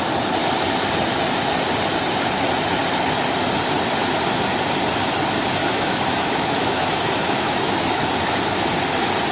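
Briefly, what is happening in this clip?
Mountain stream rushing over boulders and small cascades: a steady, unbroken rush of water.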